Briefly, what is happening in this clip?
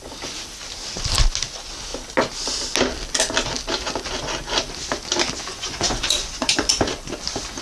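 Irregular metallic clinks, clacks and knocks of hand tools and motorcycle parts being handled. There are short clusters of clatter and a few sharp single clacks.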